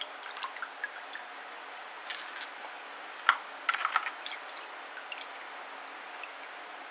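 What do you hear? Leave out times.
Brass .308 Winchester cartridge cases clinking against each other in a plastic bowl of rinse water as they are picked out by hand, in a series of short bursts of clinks with pauses between.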